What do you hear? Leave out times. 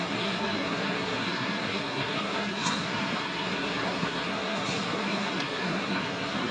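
Steady hiss of noodles stir-frying in a wok on a gas stove.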